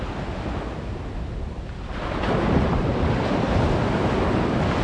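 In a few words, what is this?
ocean waves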